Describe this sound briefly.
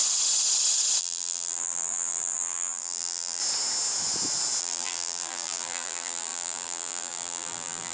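Chorus of insects trilling steadily at a high pitch, cricket-like.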